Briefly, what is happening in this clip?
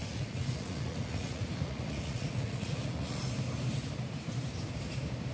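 Diesel locomotive hauling a container freight train.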